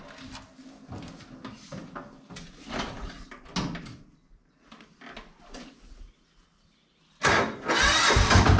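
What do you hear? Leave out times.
A few scattered knocks and clicks.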